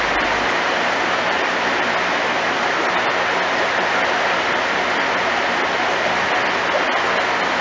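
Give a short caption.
Steady, even hiss of water running in a fish tank, with a faint low hum underneath.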